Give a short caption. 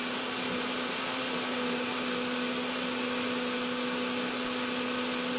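Electric blender running steadily, puréeing a liquid marinade of chopped apple, garlic, scallions and ginger until smooth.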